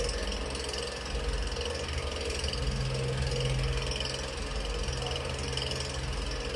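A steady low hum with faint hiss and no distinct events in it.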